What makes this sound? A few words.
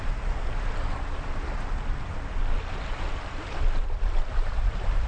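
ocean waves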